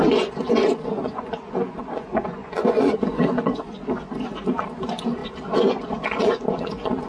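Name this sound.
slurping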